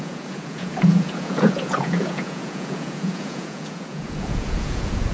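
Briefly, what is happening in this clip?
Wind and lapping water around a small boat.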